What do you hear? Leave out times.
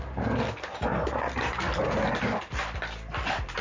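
Two dogs play-fighting at close quarters: a busy, irregular jumble of scuffling and dog play noises, with many small knocks and clicks.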